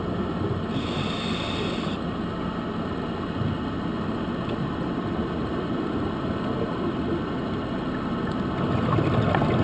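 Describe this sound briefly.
Scuba diver breathing through a regulator underwater: several rumbling bursts of exhaled bubbles, with a few short hissing inhalations in between.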